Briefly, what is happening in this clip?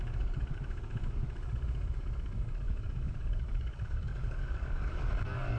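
Wind buffeting the microphone in an open field.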